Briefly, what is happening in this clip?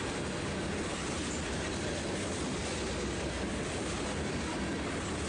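Freight train's covered hopper and tank cars rolling past close by: a steady, loud rumble of steel wheels on the rails.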